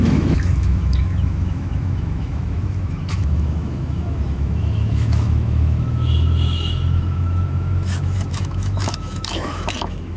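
Scales being scraped off a hilsa fish against the iron blade of an upright boti cutter, in short rasping strokes, most of them near the end. A low, steady rumble runs underneath.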